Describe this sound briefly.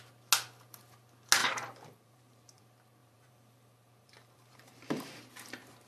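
Scattered sharp clicks and short scrapes of a plastic pry pick working around the edge of a Xiaomi Mi 11 Lite's adhesive-bonded back cover, along with the phone being handled and turned.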